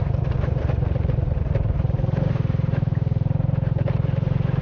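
A small engine running steadily, with a fast, even beat.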